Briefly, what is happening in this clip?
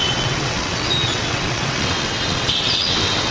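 Dense rush-hour traffic, mostly motorbike engines over a steady road hum.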